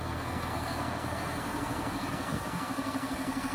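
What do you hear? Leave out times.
JCB Fastrac 8310 tractor's 8.4-litre diesel engine idling steadily.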